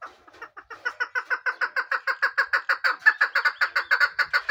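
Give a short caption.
Caged male partridge calling.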